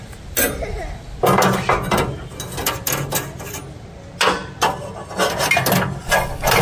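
Steel band-saw blade clinking and knocking against the sawmill's metal wheel housing as it is worked onto the wheels by hand, in a few scattered sharp metallic clicks, a cluster about one and a half seconds in and a louder knock about four and a half seconds in.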